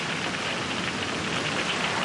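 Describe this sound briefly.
Steady, loud hiss of rushing, spraying water, as from fire hoses played on a burning ship.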